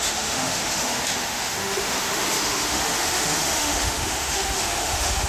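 Brim-full irrigation canal water rushing and churning through a culvert under a small concrete bridge: a steady, loud rush. A low rumble swells about four to five seconds in.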